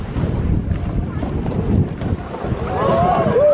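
Wind buffeting the microphone in low gusty rumbles, with sea surf washing on the shore behind it.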